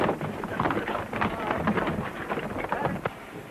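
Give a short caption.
Early sound-film soundtrack of a ship-board brawl and fire.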